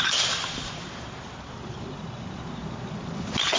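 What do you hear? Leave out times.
Baseball bat striking pitched balls in batting practice.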